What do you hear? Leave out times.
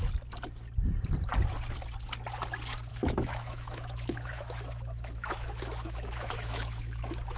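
Water sloshing and splashing in a shallow plastic tub as a dog stands in it and a hand scoops and rubs water over its coat.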